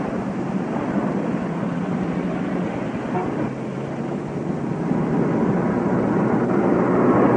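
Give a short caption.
Motor vehicle noise, swelling and fading several times as if vehicles are passing.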